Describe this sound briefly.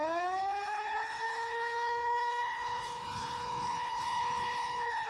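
Darley Champion electromechanical fire siren sounding its weekly test signal.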